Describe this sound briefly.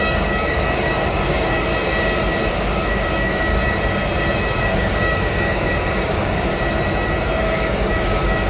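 Steady whine and rush of a jet airliner parked at the gate, a few fixed whining tones over an even roar.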